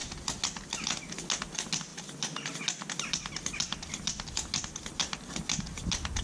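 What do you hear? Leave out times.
Hand tyre pump worked in quick, steady strokes, inflating a 36-inch unicycle tyre: a rapid, even run of clicks.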